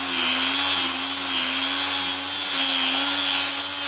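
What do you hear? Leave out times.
Hand-held electric power tool running steadily.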